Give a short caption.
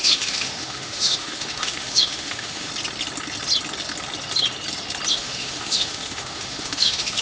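House sparrows chirping.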